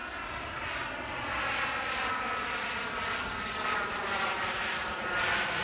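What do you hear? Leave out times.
Four JetsMunt M166 model turbine jet engines of a 1/13-scale radio-controlled Airbus A380 running in flight as it passes overhead.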